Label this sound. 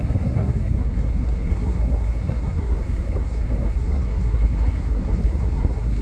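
vehicle engine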